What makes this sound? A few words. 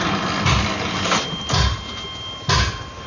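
camera handling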